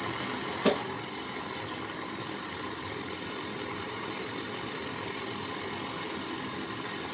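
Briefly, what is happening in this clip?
Handheld gas torch burning with a steady hiss, its flame held on silver being melted in a ladle.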